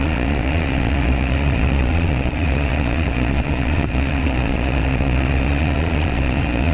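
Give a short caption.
BMW R 1250 GS Adventure's boxer-twin engine running at a steady cruise under way.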